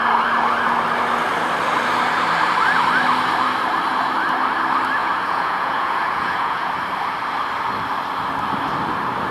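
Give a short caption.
Fire engine siren on a Scania P360 sounding a fast yelp, fading steadily as the truck drives away.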